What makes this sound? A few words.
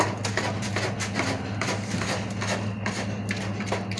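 cat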